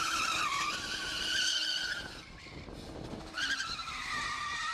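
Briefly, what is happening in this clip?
BMW E36 coupe spinning donuts, its rear tyres squealing in a steady high screech over the running engine.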